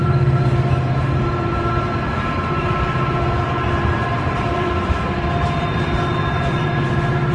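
Heavy coal train with diesel helper locomotives grinding slowly up a grade: a steady low engine drone, with a high steady whine that fades in and out.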